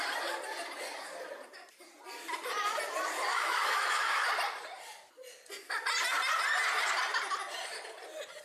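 Laughter in three long bouts of a few seconds each, with brief pauses between them; the last bout is the loudest.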